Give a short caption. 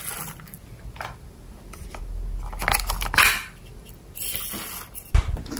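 Small plastic slime containers being handled and opened by hand: a series of sharp plastic clicks and short scraping rustles, separated by quiet gaps.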